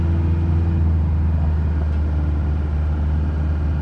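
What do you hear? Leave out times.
Engine and road noise of a vehicle heard from inside as it drives.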